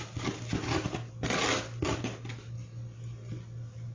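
Grated toilet-block shavings tipped from a plate into a pot of grated soap: a run of clicks and knocks, then a louder rustling scrape about one and a half seconds in, fading to a few light ticks.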